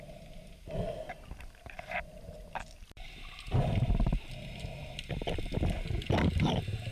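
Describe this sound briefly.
Muffled underwater sound picked up by a diver's camera.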